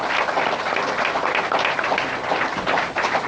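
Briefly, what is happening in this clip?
Audience applauding: many quick, uneven handclaps, with single claps near the microphone standing out.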